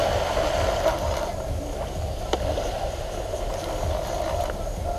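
Wind rumbling on the microphone over waves washing on the beach, steady throughout, with a single sharp click about two and a half seconds in.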